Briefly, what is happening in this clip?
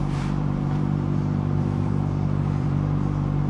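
Inside an electric tram slowing to a halt at a stop: the steady electric hum of its motors and equipment over a low rumble.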